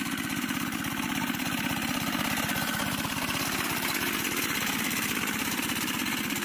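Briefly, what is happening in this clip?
A two-wheel walking tractor's single-cylinder diesel engine runs steadily under load with a fast, even firing beat as it drags cage wheels and a harrow through paddy mud.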